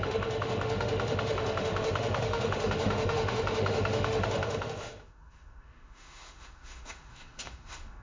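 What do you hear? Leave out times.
Electric sewing machine running at speed and stitching fabric, with a fast, even needle rhythm.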